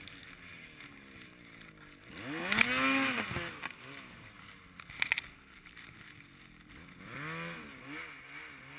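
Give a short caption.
Snowmobile engine revved in short throttle bursts, its pitch rising and falling with each, working the sled through deep powder snow.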